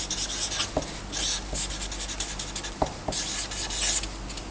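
Felt-tip marker writing on paper: faint scratching strokes, with a few small ticks about one and three seconds in.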